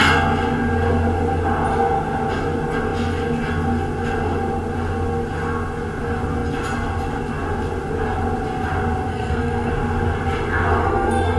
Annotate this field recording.
amazing tonal sounds from a pedestrian suspension bridge on Princes Island Calgary Canada